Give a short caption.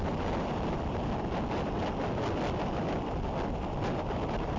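Loud, steady wind rush on the microphone of a motorcycle-mounted camera at road speed, with the motorcycle's running noise mixed in.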